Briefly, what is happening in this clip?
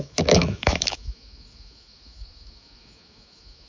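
A rolled tarp in its fabric bag rustling and sliding over carpet as it is handled and pushed into a storage space, with a few knocks.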